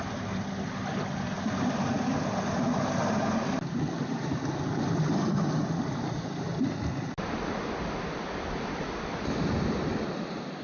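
Sea surf washing on the shore, with wind buffeting the microphone. The sound shifts abruptly about four and seven seconds in.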